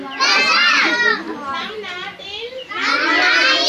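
Children's voices speaking together: a loud phrase about half a second in and another near the end, with quieter voices in between.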